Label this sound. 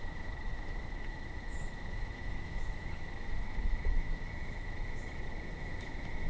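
insects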